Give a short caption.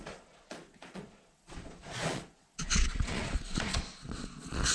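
Pieces of wood being set down, knocked together and shifted on a wooden workbench while a pedestal table base is mocked up: a series of separate knocks and thunks.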